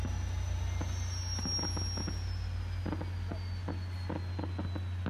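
Distant fireworks going off: irregular sharp pops and bangs, bunched several a second at times, over a steady low rumble.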